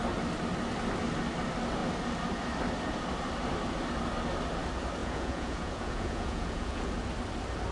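Steady noise of gravity-separation machinery running, with water washing over the decks of shaking tables.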